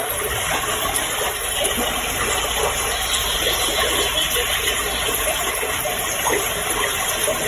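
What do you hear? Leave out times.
Steady running water, an even rushing noise with no change.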